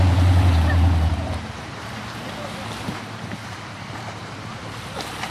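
Flat-bottom V-drive race boat's inboard engine running at speed with a deep, steady drone, which drops away sharply about a second in as the throttle comes off and the boat settles off plane. After that only a hiss of wind and water remains.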